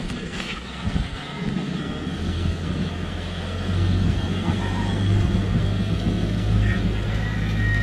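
Class A motorhome's engine pulling the coach out of soft sand under load, growing louder about three and a half seconds in and then running steadily.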